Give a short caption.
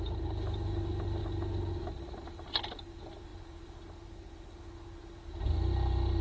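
Suzuki Ozark quad's single-cylinder engine running over a rough, muddy dirt track, its revs swelling and easing several times. A few sharp knocks come from the jolting ride.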